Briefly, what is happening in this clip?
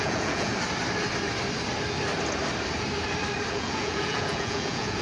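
Empty open-top coal cars of a freight train rolling past close by: a loud, steady noise of steel wheels on rail, with a thin steady tone running under it.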